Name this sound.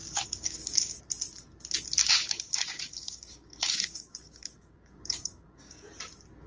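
card pack wrapper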